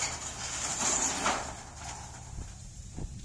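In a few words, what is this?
metal roofing sheet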